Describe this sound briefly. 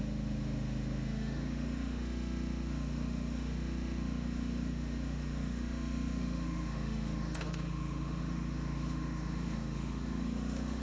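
Polaris Sportsman 850 ATV's parallel-twin engine running while the ATV rides over the forest floor, its pitch rising and falling a little with the throttle.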